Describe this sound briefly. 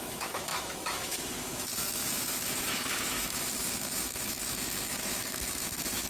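MIG welding gun running steadily as it welds a seam on a motorcycle silencer.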